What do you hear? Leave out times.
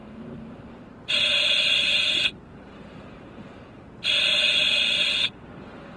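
Breathing through an oxygen mask at a constant rate.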